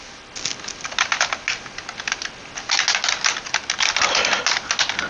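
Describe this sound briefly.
Typing on a computer keyboard, faint.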